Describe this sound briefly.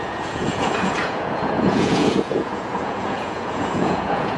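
Light-rail train passing close by along the street, a steady loud noise of wheels running on the rails.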